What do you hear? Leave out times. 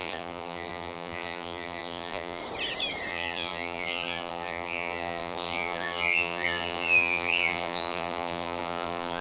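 Small birds chirping and singing in short, gliding phrases over a steady outdoor background noise.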